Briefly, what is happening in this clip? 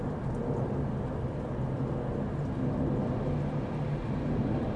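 Steady sleep-aid noise track.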